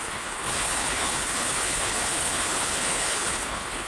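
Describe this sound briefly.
Steady faint hiss of background room noise, with no distinct event.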